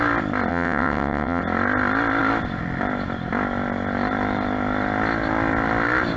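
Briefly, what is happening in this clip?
Honda Tornado 350cc single-cylinder four-stroke trail bike engine running under way on rough dirt track, revs rising and falling with throttle and gear changes.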